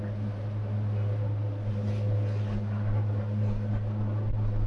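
80 hp outboard motor running at a steady cruising speed, a constant low drone, with wind and water rushing past the hull. A few low thumps come in the last second or so.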